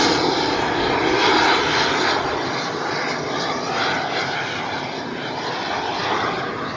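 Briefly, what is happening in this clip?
Radio-controlled model L-39 Albatros jet flying past.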